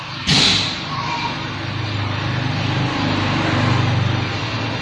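A motor vehicle engine running steadily with a low hum that swells slightly, after a sudden sharp clatter about half a second in.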